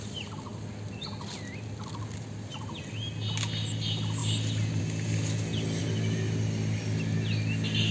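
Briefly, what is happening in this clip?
Birds calling with short repeated chirps throughout, possibly domestic fowl.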